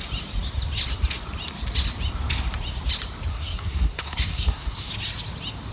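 Small birds chirping faintly around the water, with a low rumble underneath and a few sharp clicks, the clearest about three and a half seconds in.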